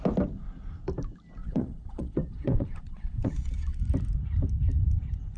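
A hooked flathead splashing at the surface beside a small boat as it is brought to the landing net. Sharp splashes and knocks come every second or so over a low rumble of water and wind.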